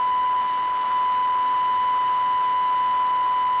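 Steady 1 kHz line-up test tone on a Reuters Live broadcast feed's audio circuit, the reference tone used for setting audio levels before the live feed starts. It cuts off suddenly just before the end.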